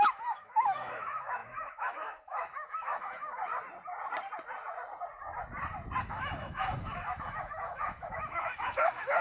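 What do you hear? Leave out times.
Boar-hunting dogs barking and yelping, many barks overlapping.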